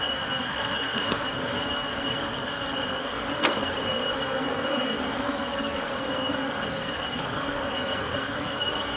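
Asian honeybees (Apis cerana) buzzing steadily around their opened nest in a rat hole, under a steady high-pitched whine. A single sharp click about three seconds in.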